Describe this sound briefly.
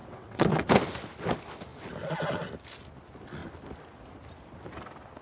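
Horses standing and shifting under their riders.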